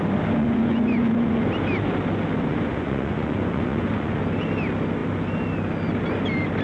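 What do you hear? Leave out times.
Harbour sounds: a ship's engine drones steadily while gulls cry overhead.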